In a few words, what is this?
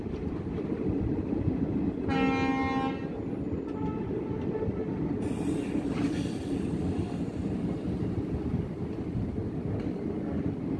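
train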